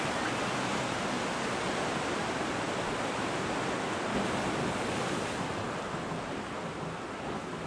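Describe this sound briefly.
Rushing water from an 80-foot Viking sportfishing yacht's hull and wake as it runs past close by, mixed with surf and wind on the microphone.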